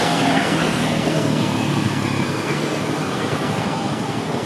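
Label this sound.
traffic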